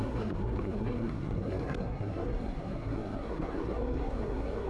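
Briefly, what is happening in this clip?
Suzuki Raider 150 Fi's single-cylinder four-stroke engine running at steady cruising speed, its hum drifting slowly in pitch as the throttle shifts, under a constant rush of wind and road noise.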